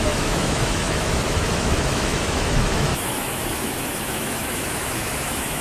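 Rushing white water of the Rhine Falls, a steady, even roar of falling and churning water. About three seconds in the sound changes abruptly to a steadier rush with less low rumble.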